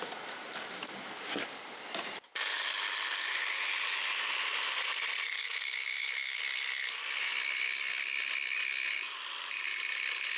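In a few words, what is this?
angle grinder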